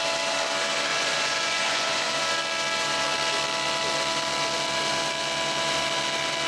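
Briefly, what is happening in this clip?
Radio-controlled AS-350 Esquilo scale helicopter hovering low: a steady high-pitched motor whine over a fast, even rotor beat.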